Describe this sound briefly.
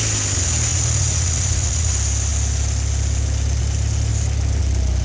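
Antique steam fire engine running steadily as it pumps water through a hose, a low, even hum.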